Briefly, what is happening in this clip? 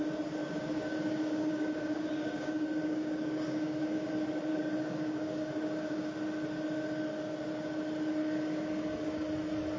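Boeing 767 airliner on final approach with its landing gear down, the steady whine and rush of its twin jet engines at approach power, with a low hum and a higher tone held at an even pitch.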